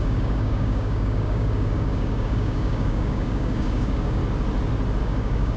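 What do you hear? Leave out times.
Cabin sound of a Socata TB9 Tampico's four-cylinder Lycoming O-320 engine and propeller on approach: a loud, steady drone whose low hum shifts slightly in pitch a couple of times as power is adjusted.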